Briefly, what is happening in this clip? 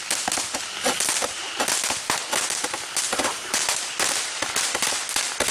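Lightning Cannon 140-shot firework tube firing its shots in rapid succession.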